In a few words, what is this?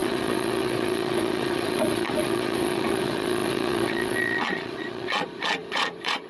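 MIG welder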